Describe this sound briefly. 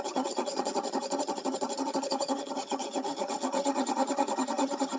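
An oil whetstone rubbing back and forth along a steel kitchen-knife edge on a Toohr guided sharpener, a dense steady scraping.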